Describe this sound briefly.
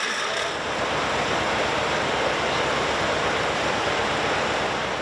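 Circular sawmill running.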